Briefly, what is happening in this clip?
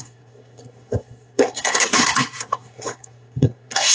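A metal tin box of hockey cards being handled.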